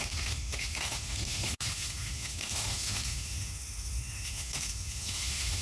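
Dry leaf litter and twigs crackling and rustling under hands as wild mushrooms are dug and pulled from the forest floor, with a few scattered sharp crackles.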